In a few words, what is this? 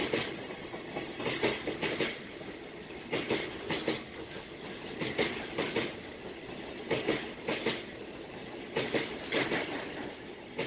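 freight train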